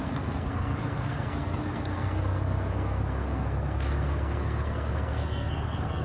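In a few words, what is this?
ship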